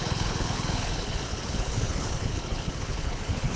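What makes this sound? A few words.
motorcycle engine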